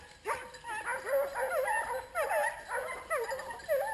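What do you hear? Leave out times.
A pack of hunting hounds giving tongue (baying) on a wild boar's scent during a boar-hunting hound trial.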